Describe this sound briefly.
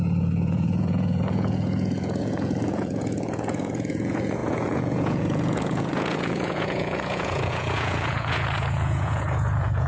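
Motorcycle engine and road noise heard from the saddle while riding, a steady low rumble.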